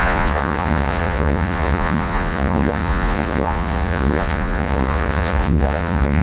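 Small waves lapping and slapping against a bass boat's hull, over a low rumble of wind on the microphone, with a louder knock near the end.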